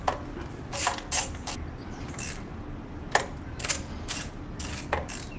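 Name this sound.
hand tools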